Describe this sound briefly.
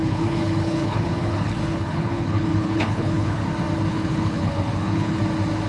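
Komatsu PC200 excavator's six-cylinder diesel engine running steadily under digging load, with a steady whine over the low rumble.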